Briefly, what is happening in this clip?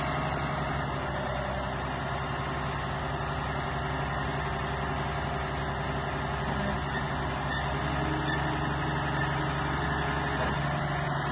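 Caterpillar 140H motor grader's diesel engine running steadily as the machine moves slowly and turns.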